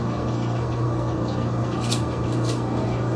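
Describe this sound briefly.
Steady kitchen hum with a light watery hiss of cooking, broken by a few sharp clinks of utensils on cookware.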